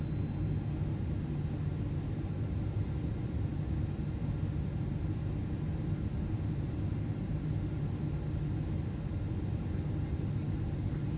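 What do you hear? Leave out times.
Cabin noise inside a Boeing 777-200ER on final approach: its GE90 engines and the airflow past the fuselage make a loud, steady, deep drone that holds level throughout.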